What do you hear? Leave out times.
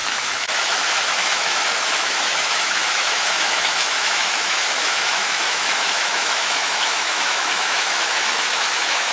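Steady rush of running, splashing water.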